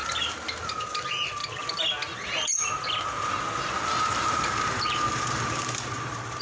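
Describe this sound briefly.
A flock of caged society finches fluttering about and chirping: soft wingbeats and many short, high chirps.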